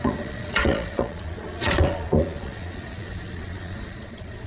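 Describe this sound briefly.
Chef's knife chopping carrots into cubes on a cutting board.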